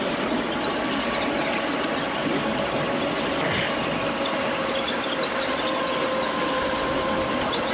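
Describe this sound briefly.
Miniature railway train running along its track, heard riding in a carriage.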